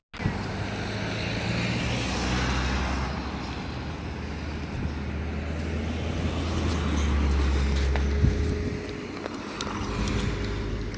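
Cars driving by on a paved road: a steady low engine hum with tyre noise that swells and fades twice.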